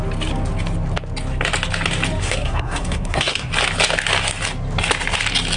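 Dense crackling and crunching, like something being crushed or crumpled close to the microphone, starting about a second in and dying down near the end, over a steady low hum.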